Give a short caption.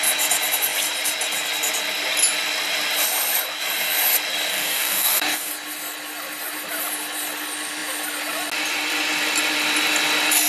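Wood lathe running with a steady hum while a hand-held turning chisel cuts a spinning wooden chair leg: a rough scraping hiss that swells and eases as the tool is worked along the wood.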